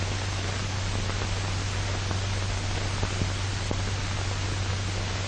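Steady hiss and low hum of an old 1940s film soundtrack, with a few faint clicks a little past the middle.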